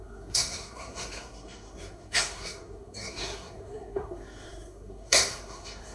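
Knife cutting raw chicken breast on a cutting board: a few scattered sharp clicks of the blade against the board, the loudest nearly five and a half seconds in, with soft breathing between them.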